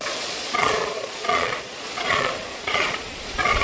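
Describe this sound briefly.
Fallow buck croaking in the rut.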